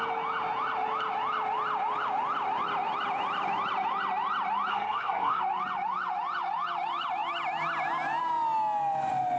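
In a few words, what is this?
siren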